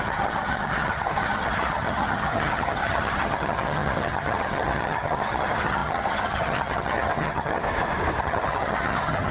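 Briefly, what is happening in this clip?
GE GEU-40 diesel-electric locomotive sounds its horn as it approaches at speed.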